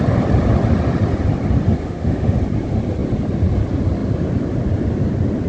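Surf breaking and washing up a sandy beach, largely masked by wind buffeting the microphone as a steady, rumbling noise.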